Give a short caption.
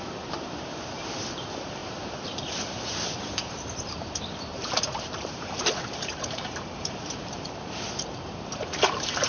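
A hooked bream splashing at the water's surface as it is played in close to the bank.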